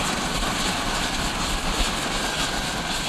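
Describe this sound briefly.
Airbus H145 helicopter running on the ground at idle, its twin turbines whining and main rotor turning.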